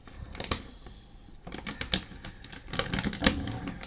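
Plastic food packet being handled and opened: faint crinkling and tearing in a few short bursts, with sharp little clicks.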